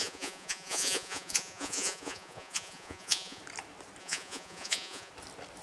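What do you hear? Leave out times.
Close-up chewing and crunching of a mouthful of rice with pork and dry bamboo shoot, in irregular bites and smacks.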